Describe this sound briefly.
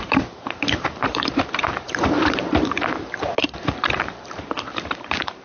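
Close-miked chewing of a layered chocolate sandwich dessert, soft cake layers and chocolate cream.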